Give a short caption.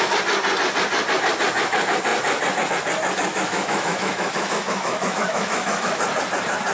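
Steam tank locomotive working a train of passenger coaches past at speed, its rapid exhaust beats mixed with the clatter of the coaches on the rails.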